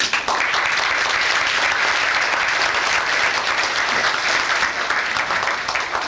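Audience applauding in a school auditorium as a scene ends and the stage goes dark. The clapping breaks out suddenly just after the start, stays dense and steady, and thins near the end.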